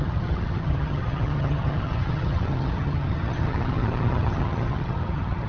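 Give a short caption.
A motor vehicle passing close by.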